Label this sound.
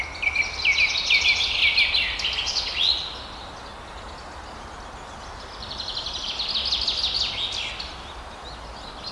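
songbird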